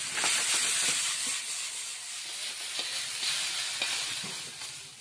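Chow mein noodles sizzling in a hot iron wok, with a few light clicks and scrapes of a metal spatula against the pan. The sizzle dies down near the end.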